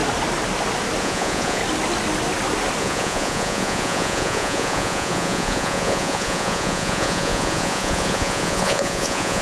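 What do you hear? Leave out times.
Steady running water of a stream.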